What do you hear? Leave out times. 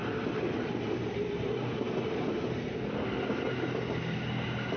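Level-crossing warning signal sounding an alternating two-note ding-dong.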